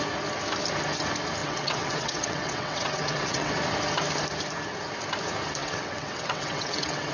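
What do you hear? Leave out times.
Straight bevel gear generator cutting the teeth of a large metal bevel gear: a steady mechanical clatter of reciprocating cutting tools and gearing, with fine rapid ticking, under a flood of cutting oil.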